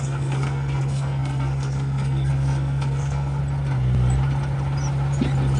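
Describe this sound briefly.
Heavy diesel engines of earthmoving machines, bulldozer or dump truck, running steadily under work.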